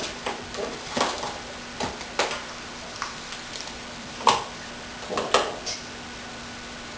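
Kitchen utensils and cookware being handled, giving a string of short, irregular knocks and clatters, the loudest about halfway through and a second later.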